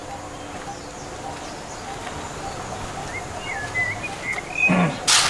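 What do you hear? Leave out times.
Birds chirping here and there in short calls over a steady rural outdoor background.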